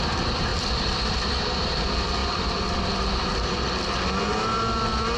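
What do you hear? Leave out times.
Snowmobile engine running at steady cruising speed, with a constant rush of track and wind noise.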